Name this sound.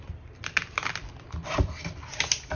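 handling noise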